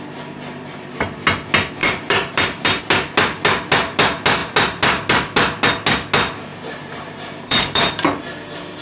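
Power hammer striking red-hot steel held in tongs on a homemade rib tool, forming a rib and two cheeks on the end of a steel bar. It runs a quick, even string of blows at about four a second for some five seconds, then stops. After a short pause come three more blows close together.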